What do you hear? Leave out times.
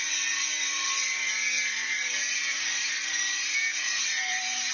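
Angle grinder grinding rust off the steel brake drum of a ship's anchor windlass: a loud, steady, harsh grinding over a constant motor hum, cleaning the drum before the new brake lining is fitted.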